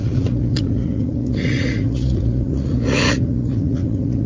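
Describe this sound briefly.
Steady low hum of a car idling, heard from inside the cabin.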